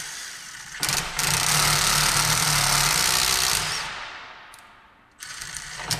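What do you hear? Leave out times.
Milwaukee M12 cordless impact driver running a combination drill-and-tap bit into the steel frame rail, cutting threads into a freshly drilled hole. It runs in several bursts.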